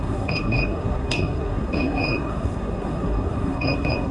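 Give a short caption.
Plasma beauty device at work on the skin.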